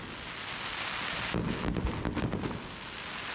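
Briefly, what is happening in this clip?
Fireworks display.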